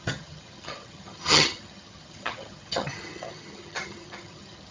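Scattered small clicks and taps of fly-tying tools being handled at the vise, about seven in all, with one louder, longer knock about one and a half seconds in.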